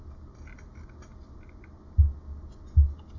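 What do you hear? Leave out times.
Irregular keystrokes on a computer keyboard: about a dozen separate key clicks, each with a dull thud, as screen key shortcuts are typed.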